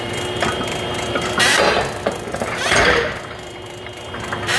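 Spring-loaded steel arm on a machine's drive end worked by hand, giving three metallic knocks with a short ring and a few lighter clicks, over a faint steady hum.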